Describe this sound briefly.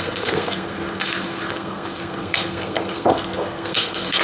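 Silicone spatula stirring a thick butter, sugar and grape molasses mixture in a glass bowl: irregular soft wet squelches and scrapes against the glass, over a faint steady hum.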